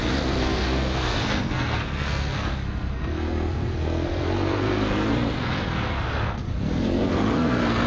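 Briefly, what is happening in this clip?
Dirt bike engine revving up and down as the rider accelerates, shifts and backs off along a rough trail.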